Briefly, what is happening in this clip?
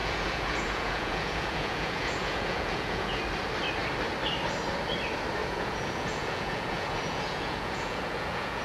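Freight cars of a long train rolling along the rails, a steady rumble and clatter of steel wheels on track that slowly fades as the train moves away.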